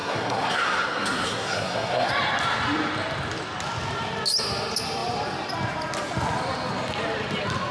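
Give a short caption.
Volleyball rally in a large sports hall: the ball is struck several times, with sharp impacts.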